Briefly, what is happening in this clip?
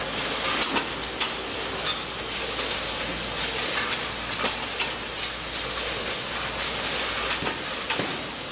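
Automatic carton packing machine running over a roller conveyor: a loud, steady hiss with frequent clicks and knocks.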